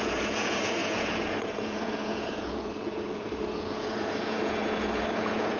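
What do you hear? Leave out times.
Moulinex stand mixer's motor running, its beater whisking eggs and sugar in a steel bowl.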